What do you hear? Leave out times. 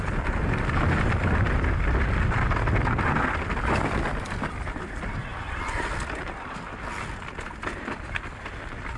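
Wind buffeting the microphone and knobby mountain-bike tyres rolling over rocky dirt and loose gravel on a steep downhill run, with rattling and knocks from the bike over the rocks.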